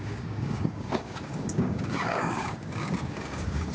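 Scrapes, knocks and rustling as a person climbs into a sand car's seat, over a steady low rumble.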